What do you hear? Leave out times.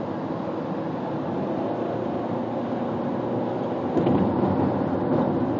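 Steady road and tyre noise heard from inside a car's cabin at freeway speed.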